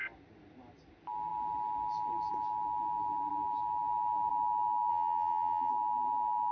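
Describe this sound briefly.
Emergency Alert System tones played through a computer speaker.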